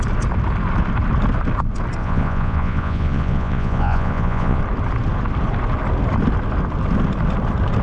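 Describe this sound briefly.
Electric bike rolling along a gravel trail: a steady rumble of tyres on loose gravel mixed with wind on the microphone.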